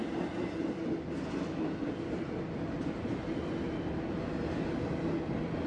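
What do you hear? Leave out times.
Double-stack intermodal container train passing at close range: a steady, continuous sound of its wheels rolling over the rails, with faint scattered clicks.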